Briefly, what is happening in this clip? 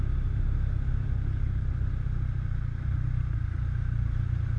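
ATV engine running steadily under way.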